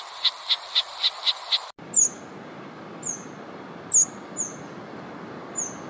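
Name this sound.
songbird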